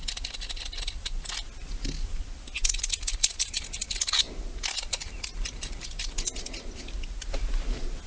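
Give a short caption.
Small clicks and scratchy ticks of acrylic fountain-pen parts being handled, as a nib section is unscrewed from one barrel and threaded into another, over a steady low hum.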